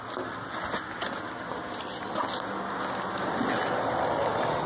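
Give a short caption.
Handling noise from a nylon backpack being turned over in the hands.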